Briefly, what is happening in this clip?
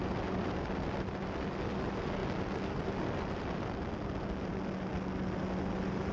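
F1600 open-wheel race car engine running at high revs, heard from an onboard camera with heavy wind rush over the microphone. The engine note holds nearly steady.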